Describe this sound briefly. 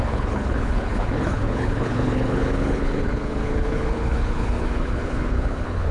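Parallel-twin adventure motorcycle running under way, with heavy wind noise on the microphone.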